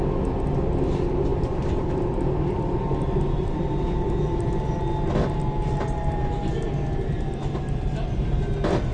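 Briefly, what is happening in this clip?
Tram train running on railway track, heard from the driver's cab.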